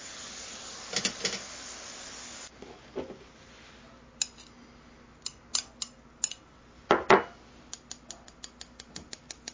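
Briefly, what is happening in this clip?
Hot oil sizzling as udon-dough donuts deep-fry, over a steady hum.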